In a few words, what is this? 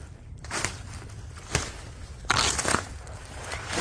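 footsteps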